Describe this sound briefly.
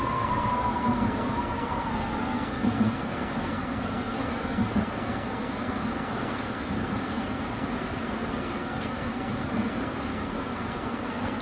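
Tsukuba Express TX-2000 series electric train running, a steady rumble of wheels and motors heard from the cab.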